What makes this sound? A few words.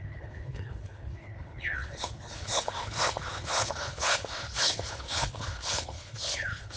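balloon pump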